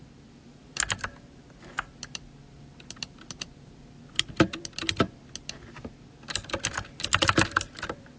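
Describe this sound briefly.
Typing on a computer keyboard.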